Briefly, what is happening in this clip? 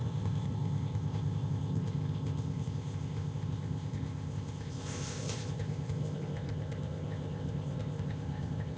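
Steady low electrical hum from a homemade refrigerator egg incubator.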